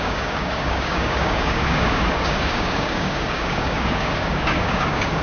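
Steady rainfall, an even hiss, with a few faint drip ticks near the end.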